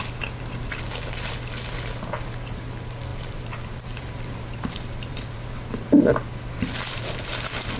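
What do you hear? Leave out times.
Close-miked eating of a crispy fried spring roll.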